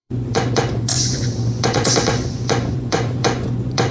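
A quick run of sharp, short clicks and taps, about three a second, over a low steady hum, starting a moment in after a brief dead silence.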